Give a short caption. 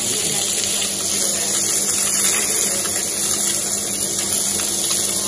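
Steady professional-kitchen background noise: an even hiss with a low hum, a few light clicks of utensils against metal and plate, and faint voices.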